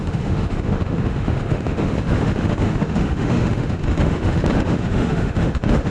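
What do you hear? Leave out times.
Wind buffeting the microphone of a moving Hero HF Deluxe 97 cc motorcycle, with its small single-cylinder four-stroke engine running beneath the rumble.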